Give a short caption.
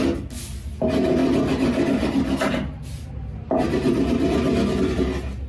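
A small hand burnisher rubbed rapidly back and forth over brown kite paper laid on a wooden frame.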